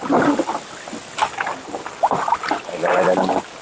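Water slapping against the hull of a small fishing boat in short, scattered splashes.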